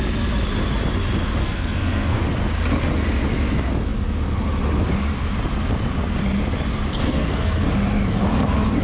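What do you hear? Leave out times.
Motorcycle engine running as the bike rides through town, with wind noise on the helmet-mounted microphone.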